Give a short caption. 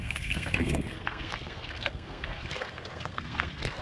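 Kayak paddle strokes splashing and dripping on the sea, with water lapping against the kayak.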